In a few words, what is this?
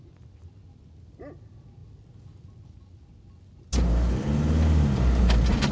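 dog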